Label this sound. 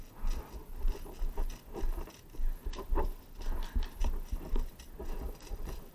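footsteps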